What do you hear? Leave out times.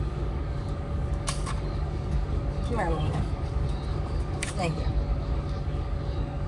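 Minivan engine idling steadily, heard from inside the cabin.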